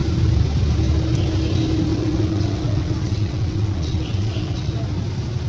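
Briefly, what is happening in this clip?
Continuous low rumbling background noise.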